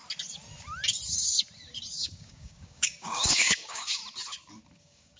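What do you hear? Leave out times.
A baby monkey's high-pitched squeaks and squeals, short calls that bend up and down in pitch.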